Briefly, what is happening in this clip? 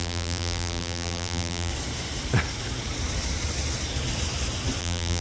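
Steady outdoor background noise: an even hiss over a low rumble.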